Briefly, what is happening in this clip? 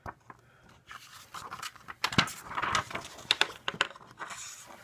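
Pages of a paper instruction booklet rustling as it is handled, opened and turned, with a few light knocks.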